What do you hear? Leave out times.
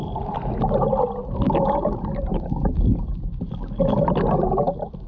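Muffled underwater sound as heard by a camera in a waterproof housing: water gurgling and rushing.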